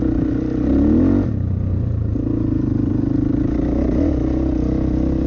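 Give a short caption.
Dirt bike engine running under constantly changing throttle, its pitch rising and falling.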